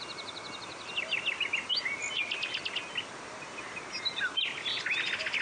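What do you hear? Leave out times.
Steady rush of water over a weir.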